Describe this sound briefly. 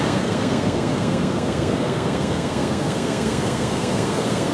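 Ocean surf: waves breaking and washing in, a steady rushing noise that jumps in level abruptly a few times.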